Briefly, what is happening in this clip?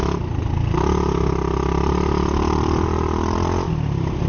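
Pit bike's small single-cylinder engine being ridden, the revs rising and falling with the throttle and briefly dropping off several times.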